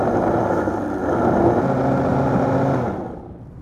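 Countertop blender motor running at high speed, blending a liquid marinade of chopped pear, onion and soy sauce to a smooth purée. About three seconds in it is switched off and spins down.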